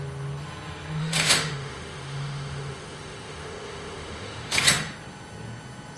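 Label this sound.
camera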